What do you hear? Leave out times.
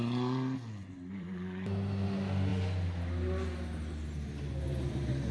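Rally2 cars' turbocharged four-cylinder engines driving past one after another at road-section pace.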